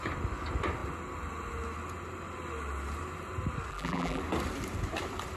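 Hyundai Robex 200 LC excavator's Cummins 6BT5.9 diesel engine running as a steady low rumble, with a faint wavering hydraulic tone, while the machine works in the trees. Several sharp knocks and cracks come through, the loudest about three and a half seconds in.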